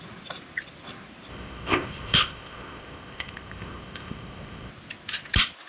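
A handful of sharp clicks and taps from hands working small wire connectors and a pocket lighter at a table saw's switch wiring, the loudest about five and a half seconds in as the lighter is lit.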